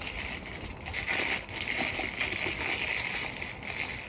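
Plastic packaging crinkling and rustling as it is handled, an irregular crackle that keeps going.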